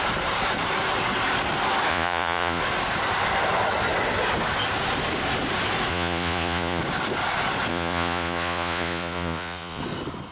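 Container freight train's wagons rolling past close by: a steady, loud rumble and rattle of steel wheels on rail, which cuts off suddenly near the end.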